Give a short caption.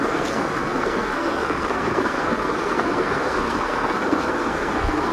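Steady rushing of a shallow, rocky stream as the water runs over a small cascade between the rocks.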